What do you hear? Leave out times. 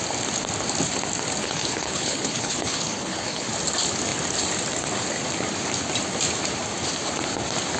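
Steady rain falling.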